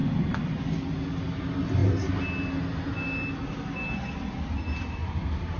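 Reversing alarm of a vehicle backing up, a high single-pitch beep repeating about once a second, over a steady low engine rumble.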